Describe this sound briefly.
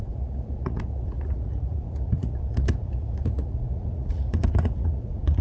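Computer keyboard typing in short bursts.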